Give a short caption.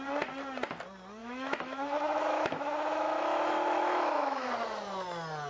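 Supercharged Nerf Rival Charger, run on about 12 volts, firing a quick string of foam balls. Its motors whine at a steady high pitch, and each shot is a sharp crack that briefly drags the pitch down.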